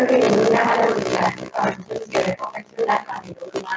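A person's voice, heavily garbled and distorted as it comes over a video call. It is densest in the first second and a half, then breaks into choppy fragments.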